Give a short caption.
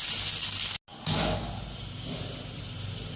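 A poli (sweet stuffed flatbread) sizzling in oil on a hot dosa tawa just after being flipped with a steel spatula.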